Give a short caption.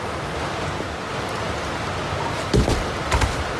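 Wood struck during work on a wooden floor.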